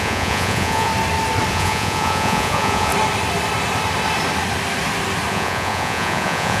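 Train running fast, heard from an open coach doorway: a steady rumble of wheels on the track. A faint, thin high whine comes in about half a second in.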